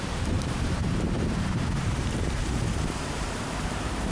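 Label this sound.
wind noise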